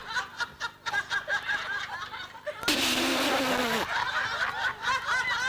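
Actors breaking into stifled, repeated giggling mid-take, with a louder, breathy outburst of laughter about two and a half seconds in that lasts about a second.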